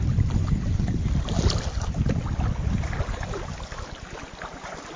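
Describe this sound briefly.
Wind buffeting the microphone in a low rumble, with small waves lapping and fizzing over the shallow reef.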